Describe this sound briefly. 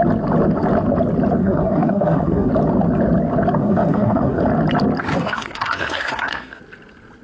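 Muffled rush of water streaming past a pedal boat's hull, heard through an underwater camera.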